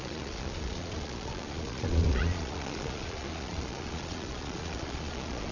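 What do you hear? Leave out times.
Water from the river-rapids ride's spray jets falling and splashing onto the channel: a steady, rain-like hiss of splashing water.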